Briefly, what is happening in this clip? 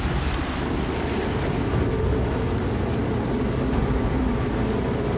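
A small motorboat under way.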